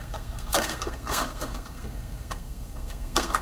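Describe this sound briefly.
Clear acetate plastic sheet crackling and clicking as it is folded and its tabs are worked into slits by hand: a few scattered sharp clicks and short crinkles.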